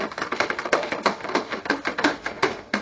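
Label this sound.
toy shovel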